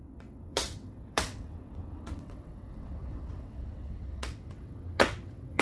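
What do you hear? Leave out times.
Plastic front bezel of a Toshiba Satellite C660 laptop screen being pried off by hand, its snap clips popping free. There are over a dozen sharp snaps at uneven intervals.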